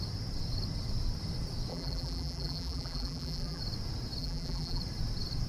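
Crickets chirping in a steady high trill, pulsing about twice a second, over a faint low rumble.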